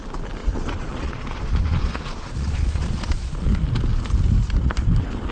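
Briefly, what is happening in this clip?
Mountain bike riding down a rough dirt trail: a steady crunch of tyres on gravel, with small clicks and rattles from the bike.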